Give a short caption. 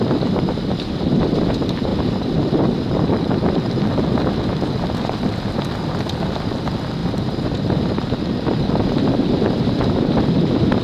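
A four-wheel-drive vehicle driving over a gravel dirt track, heard from inside its open-roofed cab: steady engine and tyre noise with wind on the microphone and a few knocks from bumps.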